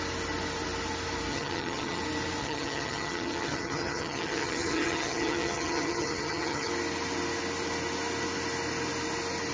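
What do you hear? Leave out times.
Hot air rework gun blowing steadily: a constant airy rush with a faint steady hum.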